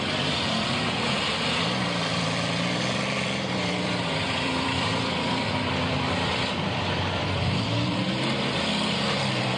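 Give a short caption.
Several demolition derby cars' engines revving up and down as they drive and ram one another, over a steady din.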